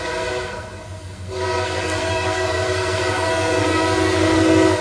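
MARC commuter train locomotive's multi-chime air horn blowing two blasts, a short break about half a second in, the second blast longer and growing louder as the train approaches, over the low rumble of the train.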